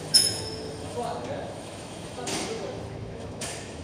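A single sharp metallic clink with a brief high ring about a third of a second in, then two short rustling swishes near the end, over faint background voices.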